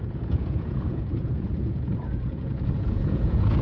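Car driving on a dirt road, heard from inside the cabin: a steady low rumble of engine and tyres that grows a little louder about three and a half seconds in.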